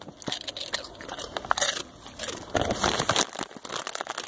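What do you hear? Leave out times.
Chip bag crinkling and rustling in irregular spells, with scattered sharp clicks.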